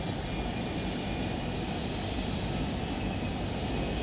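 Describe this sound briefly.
Steady background noise: a constant hiss with a low rumble beneath it, unchanging throughout.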